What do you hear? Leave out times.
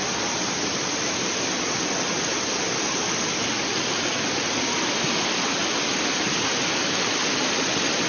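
Water running over the tiers of a fountain pool: a steady rushing wash that grows gradually louder.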